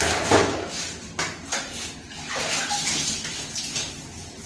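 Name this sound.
water splashing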